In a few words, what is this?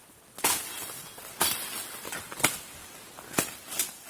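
machete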